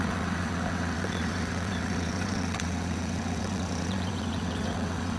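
Steady low hum with a faint hiss, with a single sharp click about two and a half seconds in and faint, short high chirps near the end.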